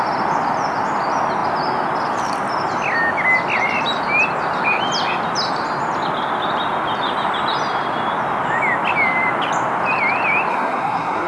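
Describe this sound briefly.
Small songbirds chirping in short high phrases, heard again and again over a steady rushing background noise.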